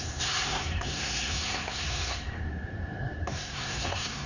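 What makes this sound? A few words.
steam iron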